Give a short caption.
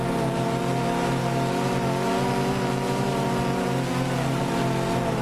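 DJI Phantom 2 quadcopter's motors and propellers whining, heard very close from the drone's own camera, the pitch wavering slightly as it holds and manoeuvres.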